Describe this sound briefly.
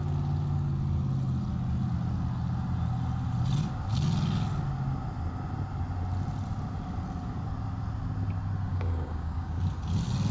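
Chevy mega truck's engine revving again and again, its pitch climbing and dropping as it churns through a mud pit.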